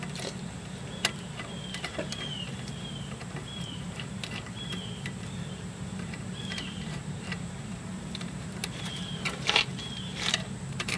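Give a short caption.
Scattered light metallic clicks and taps as a brake-line banjo bolt with its sealing washers is fitted to a brake caliper and threaded in by hand.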